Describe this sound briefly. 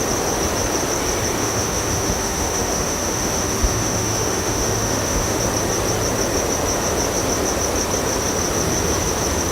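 Crickets trilling steadily in one continuous, finely pulsing high tone over a soft steady background noise.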